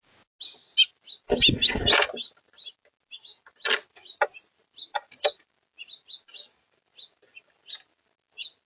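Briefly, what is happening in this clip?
Red-bellied woodpecker pecking and knocking at a seed-filled feeder tray: scattered sharp taps.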